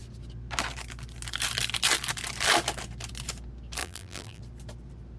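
Foil trading-card pack wrapper being torn open and crinkled: a run of tearing and crinkling about half a second in, lasting about two seconds, then a few lighter crinkles.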